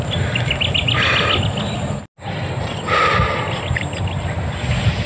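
Open-field ambience: a steady high insect drone with a run of short bird chirps about a second in and another call near three seconds. The sound cuts out for an instant just past two seconds.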